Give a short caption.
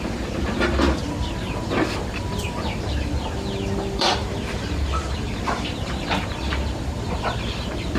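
Rustling and soft taps of hands folding leaf-wrapped food parcels on a metal tray.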